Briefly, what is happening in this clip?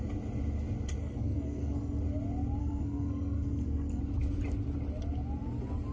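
Heavy rumble of a patrol boat's engine and the sea running alongside another hull, with a steady low drone.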